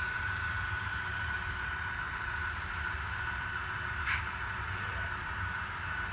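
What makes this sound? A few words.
model train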